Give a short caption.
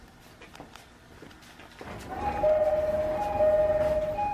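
Door-closing chime inside a JR East E217-series commuter car.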